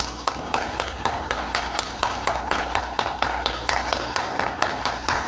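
A single person clapping alone, a steady, even clap about four times a second.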